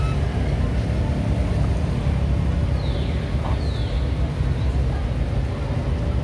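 Wind buffeting the microphone, a steady low rumble, with a faint short rising chirp at the start and two faint high falling chirps about three and four seconds in.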